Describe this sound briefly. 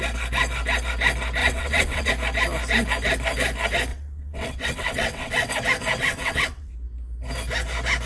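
Jeweler's saw blade cutting through copper sheet in fast, even back-and-forth strokes, with several short pauses, as the excess metal is trimmed from a die-struck ring blank.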